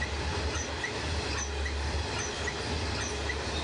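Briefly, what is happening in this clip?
A Burlington Northern freight train passes.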